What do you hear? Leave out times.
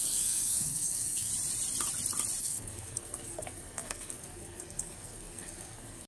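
Eggplant (brinjal) halves sizzling loudly as they fry in hot oil in a wok.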